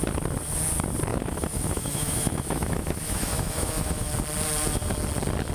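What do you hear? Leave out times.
Small multirotor drone's motors and propellers running in flight.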